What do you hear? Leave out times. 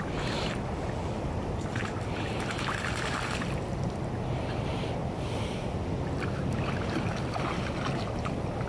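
Australian Cattle Dog swimming, paddling and splashing softly in shallow pond water, in a few short bursts of splashing and small drips over a low, steady wind rumble on the microphone.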